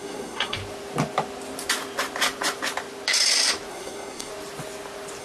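Plastic shaker bottle of adobo seasoning handled with a string of small clicks and taps, then shaken once over chicken in a metal bowl: a short, hissy rattle of seasoning about three seconds in, the loudest sound.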